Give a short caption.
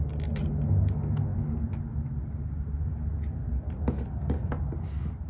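Scattered light clicks, taps and scraping from a metal pry tool and fingers working the shattered glass of an iPad Air screen, with a few sharper clicks along the way.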